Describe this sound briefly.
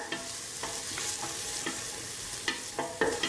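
Chopped onion sizzling in hot oil in a stainless steel pan, with frequent irregular clicks and scrapes of a utensil stirring against the pan.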